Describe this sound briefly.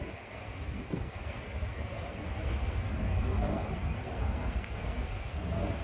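Airbus A319 twin-engine jet airliner passing overhead on approach.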